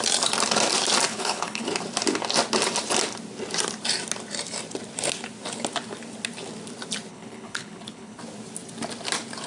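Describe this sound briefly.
Crunchy Flamin' Hot Cheetos being chewed close to the microphone.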